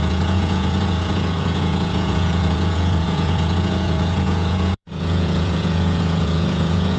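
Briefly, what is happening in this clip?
Outrigger boat's engine running steadily at cruising speed, a constant hum.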